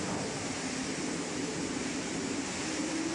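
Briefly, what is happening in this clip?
Heavy rain falling steadily, a dense even hiss of drops on corrugated metal roofs and a concrete window ledge.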